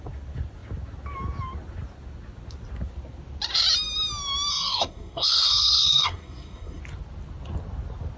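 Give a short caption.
Tabby kitten mewing.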